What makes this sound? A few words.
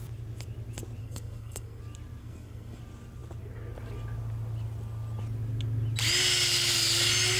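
drill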